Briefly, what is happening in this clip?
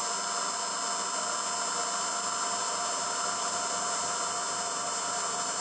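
Emco F1 CNC milling machine spindle running with a steady high whine as a 6 mm spotting drill cuts into a cast iron backplate.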